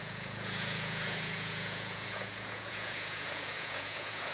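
Curry spice paste sizzling in hot oil in a steel wok, stirred with a wooden spatula; the sizzle grows louder about half a second in. A steady low hum runs underneath.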